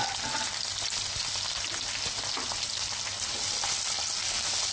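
Sliced onions, whole green chillies and curry leaves sizzling in hot oil in a kadai, with scattered crackles. The sizzle grows louder about three and a half seconds in, as the onions are stirred.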